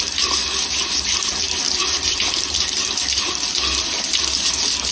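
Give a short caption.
Running water from a hose splashing onto a rusty cleaver blade and a steel grate, with occasional scraping ticks as the blade is scrubbed. This rinses off rust loosened in a rust-removal bath.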